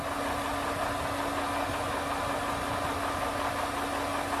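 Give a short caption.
Engine on a bucket truck running steadily at constant speed, a steady drone with a strong hum and low rumble.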